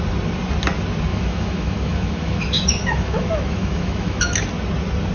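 Indian ringneck parakeet giving short, high, squeaky chirps: one cluster about halfway through that slides down in pitch, and another briefly near the end. A single click comes about half a second in, over a steady low hum.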